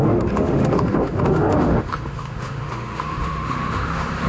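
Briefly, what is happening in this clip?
Hooves of several horses clip-clopping on a paved path as they are ridden along in a group.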